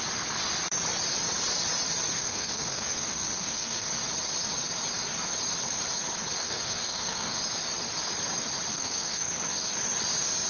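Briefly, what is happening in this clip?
Chorus of summer cicadas: a steady, loud, high-pitched buzz that does not let up.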